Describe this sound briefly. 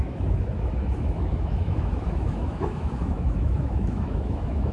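Steady low rumble of outdoor street noise.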